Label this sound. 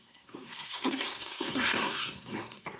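frying fish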